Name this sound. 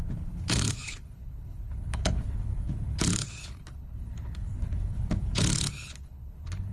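impact wrench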